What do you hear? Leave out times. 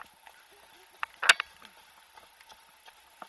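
Irregular sharp taps and knocks over a light hiss of rain, from a handheld camera carried at a run through the rain.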